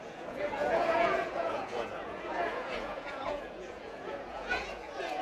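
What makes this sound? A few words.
crowd chatter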